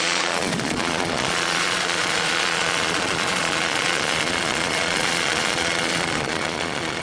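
Paratrike's engine and propeller running steadily at high power through the takeoff roll and lift-off, with a sweeping shift in pitch about half a second in.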